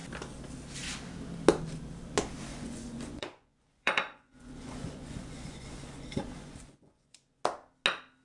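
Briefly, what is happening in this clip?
Scattered knocks and taps of kitchen things being handled on a worktable: a plastic-cased kitchen timer and plastic dough boxes, later a wooden rolling pin on dough on a silicone mat.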